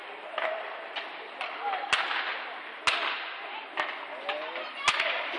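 Ice hockey play in an arena: sharp clacks of sticks striking the puck and ice, with two louder bangs about two and five seconds in, over a steady scrape of skates and short shouts from players.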